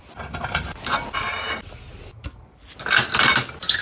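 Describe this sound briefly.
Irregular bursts of scraping and clattering from steel conduit being handled and worked in a hand-lever conduit bender, with sharp knocks and a couple of short metallic rings.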